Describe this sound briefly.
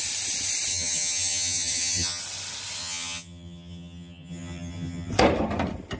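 Air carbon arc gouging through the worn, cracked steel skin of an excavator bucket: a loud jet of compressed air hisses through the carbon-rod arc. Several times it gives way to uneven, spitting crackle as the arc cuts and blows out molten metal.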